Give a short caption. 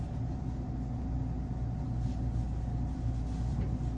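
Steady low hum and rumble inside a Taiwan Railway EMU900 commuter train car, with several steady tones from the car's running equipment.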